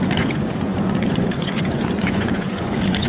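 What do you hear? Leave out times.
Nunchaku sticks and their connecting chain clicking and rattling in irregular short clacks as they are spun, released and caught in the hands, over a steady low rumble.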